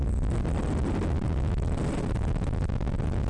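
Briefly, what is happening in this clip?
A Skywalker 1900 FPV plane's electric motor and propeller running, with loud wind rush, heard from on board.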